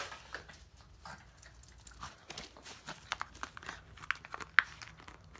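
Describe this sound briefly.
Dog chewing and mouthing a plastic toy ball.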